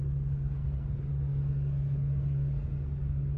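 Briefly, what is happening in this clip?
Lexus RC's engine droning steadily at freeway cruise with road rumble, heard from inside the cabin.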